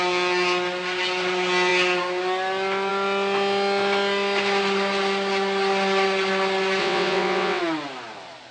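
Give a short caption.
Electric orbital finishing sander running on a wooden board: a steady buzzing motor hum with the pad's scratching on the wood, shifting slightly in pitch as it is pushed around.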